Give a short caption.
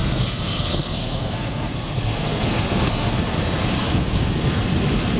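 Fire engine driving past and away, its engine noise loud and steady.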